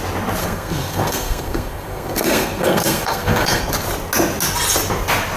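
Irregular light clinks and knocks of medical supplies being handled on a stainless steel trolley, a quick cluster of them starting about two seconds in.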